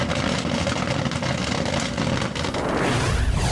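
Freshly popped popcorn tumbling and spilling across a stainless steel bin, a dense crackling rustle of many light pieces. A swelling whoosh comes in near the end.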